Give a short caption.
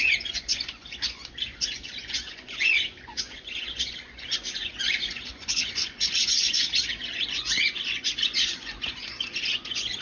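Budgerigar chatter: a continuous run of short chirps and squawks.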